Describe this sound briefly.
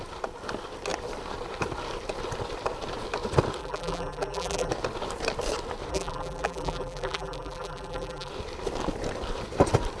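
Bicycle rolling over a loose gravel track: tyres crunching and crackling on stones, the bike rattling, with a few sharper knocks.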